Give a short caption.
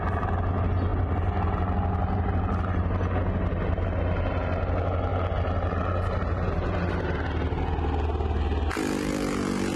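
Motor vehicle engine running, a steady low drone.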